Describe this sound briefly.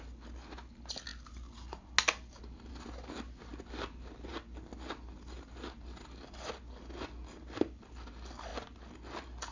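Close-up chewing of a mouthful of refrozen blended (powdery) ice, a steady dense crunching with a few louder crisp snaps scattered through.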